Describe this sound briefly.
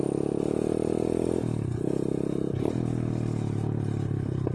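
125 cc pitbike's single-cylinder four-stroke engine running under load, its note rising and falling repeatedly with the throttle, and the bike rattling over a rough dirt track.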